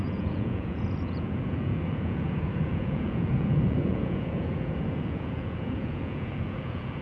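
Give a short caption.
Airbus A340-300 taxiing, its four CFM56 turbofans running at taxi power: a steady jet whine and rumble with a faint steady tone.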